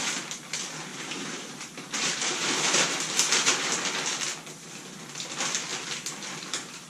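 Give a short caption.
Extruded-sawdust wood pellets pouring from a 40-pound bag into a 13-gallon trash can. They make a dense rattling hiss that swells and eases as the bag is tipped, with a few brief pauses.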